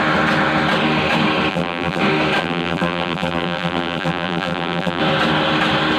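Old stationary black-oil engine driving a stone flour mill, running steadily with a regular beat a little over twice a second over a continuous mechanical hum.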